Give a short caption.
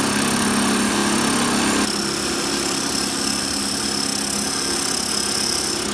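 Wood lathe running steadily while a cutting tool shaves a spinning wooden column, a steady motor hum under the hiss of the cut.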